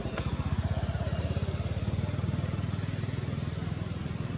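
An engine running steadily with an even low throb, a little louder about a second in.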